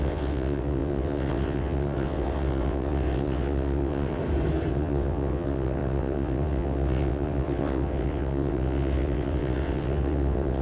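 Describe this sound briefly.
A steady low machine drone with a constant hum.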